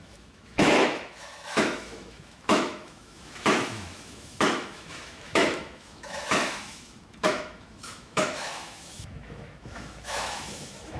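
A hand-held tube struck hard against something, nine blows in a steady rhythm of about one a second, each a sharp hit with a short ring-out. After that come softer, irregular knocks.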